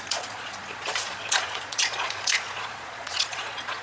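A man chewing a mouthful of food close to the microphone: short, irregular mouth clicks and smacks, roughly two a second.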